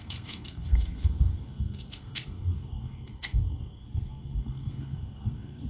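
A kitchen knife cutting through raw carrots, a quick series of short sharp clicks with a few dull low thumps between them.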